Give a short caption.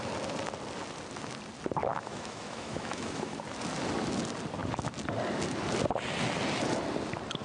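Steady noisy hiss.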